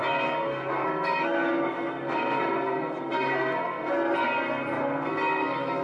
Soundscapes > Urban
Bells in Assisi
I've recorded the bells from the Saint Francis Basilica in Assisi. I've recorded them with a Tascam Dr 40-x and then I've used a denoiser, some eq and mastering. Enjoy DIY.
church, bells, field-recording, Italy